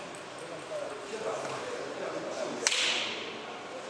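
A single sharp smack about three quarters of the way through, trailing off in a short hiss, over low murmuring voices in a large hall.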